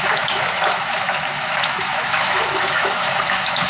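Chicken pieces deep-frying in hot oil: a steady sizzling hiss, with a few faint clicks.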